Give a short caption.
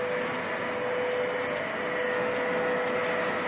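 Wood pellet production line machinery running: a steady mechanical noise with a steady whining hum.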